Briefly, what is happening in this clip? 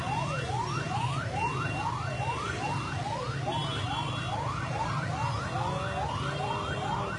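Ambulance siren sounding a fast yelp.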